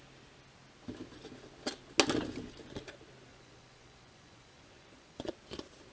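Sharp clicks and knocks of hands handling parts on a workbench: a cluster about one to two and a half seconds in, the loudest about two seconds in, then two more near the end, over a faint steady low hum.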